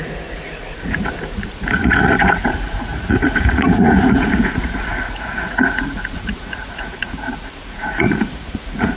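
Brush and twigs rustling and cracking close by in a string of short, irregular crackles and knocks, with single sharper snaps about five and a half and eight seconds in.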